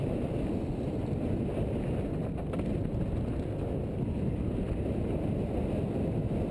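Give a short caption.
Wind buffeting the microphone of a bike-mounted camera, with the rattle and tyre roar of a mountain bike rolling fast down a loose dirt and gravel trail.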